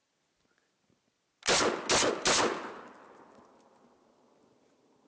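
Panzer BP-12 semi-automatic 12-gauge bullpup shotgun firing three quick shots about half a second apart, starting nearly two seconds in, with the reports fading away over the next couple of seconds. It is shooting light number 7 steel shot and cycling each round without a hitch.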